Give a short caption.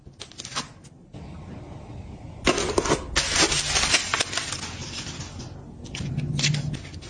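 Hands handling plastic products and packaging on a desk: a run of light taps, clicks and rustles.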